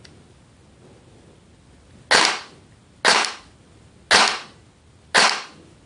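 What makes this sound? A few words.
airsoft gearbox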